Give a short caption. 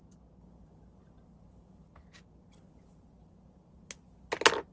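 Scattered small clicks and taps from hand work at a fly-tying vise, with thread, bobbin and feathers being handled, over a steady low hum.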